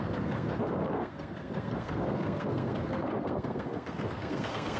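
Small boat's engine running steadily while the boat is under way, mixed with a continuous rushing noise.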